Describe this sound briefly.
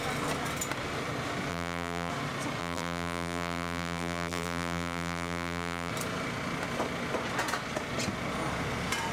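Steady hum of road traffic and running engines, with scattered light clicks and knocks of a metal spoon and ceramic bowls being handled.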